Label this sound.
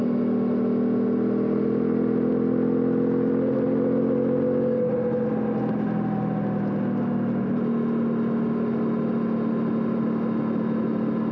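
motorcycle engine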